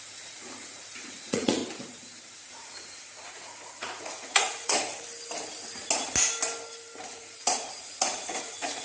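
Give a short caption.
A steel spoon stirring and scraping onions in a metal kadai: a single knock.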